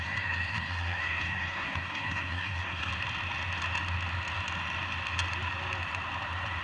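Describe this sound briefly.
Model passenger train with Alaska Railroad SD70MAC locomotives rolling past close by: a steady rush of small metal wheels running on the rails, over a constant low hum, with a few faint ticks.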